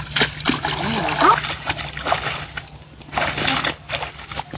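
Footsteps in rubber boots wading into shallow floodwater through wet grass, making a series of short, irregular splashes and sloshes.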